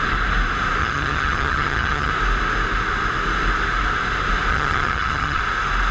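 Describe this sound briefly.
Heavy wind noise on the camera from a KTM 390 Duke at track speed.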